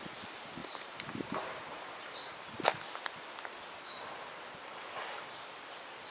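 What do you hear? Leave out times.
A steady, high-pitched chorus of summer insects shrilling without a break.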